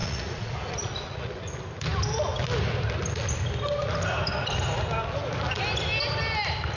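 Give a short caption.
Basketball game on a hardwood gym court: the ball bouncing repeatedly as it is dribbled, with players' shouts coming and going.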